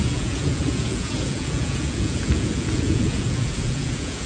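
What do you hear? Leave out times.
Steady night rain falling.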